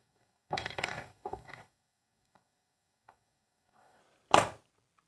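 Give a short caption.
Screwdriver prying at the seam of a plastic hand mixer housing.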